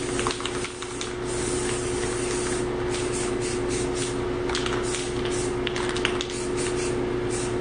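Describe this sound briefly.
Aerosol spray paint can hissing in many short bursts.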